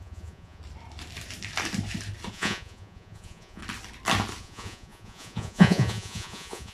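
Plastic bubble wrap crinkling and tearing as it is cut and pulled off a cardboard box, in three bouts about one and a half, four and five and a half seconds in.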